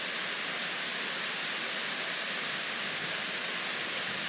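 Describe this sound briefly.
Water pouring over a curved concrete spillway and splashing into the foaming pool below, swollen by rainfall: a steady, even rush with a bright hiss.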